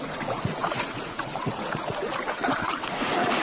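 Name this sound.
stream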